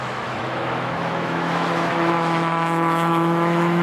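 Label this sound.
race car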